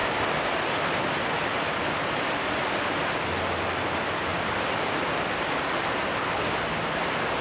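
Heavy typhoon rain: a steady, unbroken rushing hiss.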